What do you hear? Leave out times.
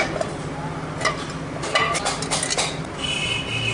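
Metal hand tools, an open-end spanner among them, clinking and tapping against a motorcycle engine's tappet covers as they are fitted: a string of sharp metallic clicks.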